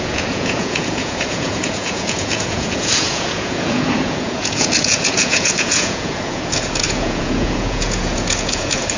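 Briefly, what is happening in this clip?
A long fingernail scratching and scraping at a dandruff-covered scalp and hair, loosening the flakes, in short bursts of rapid crisp scratches with quieter pauses between.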